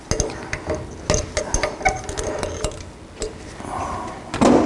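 Metal tool and shock parts clinking at a bench vise: a run of irregular light clicks and taps, some with a brief ring, then one louder knock near the end.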